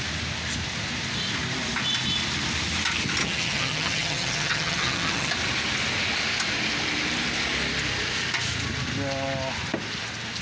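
A steady crackling hiss with a low hum underneath, and a brief pitched sound about nine seconds in.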